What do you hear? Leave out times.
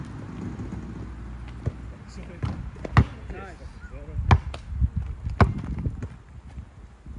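Basketball bouncing on an outdoor asphalt court.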